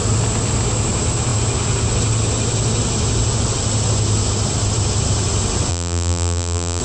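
Honeybees humming steadily around an open hive, the buzz of a large colony disturbed during a frame inspection, with a steady high-pitched whine underneath.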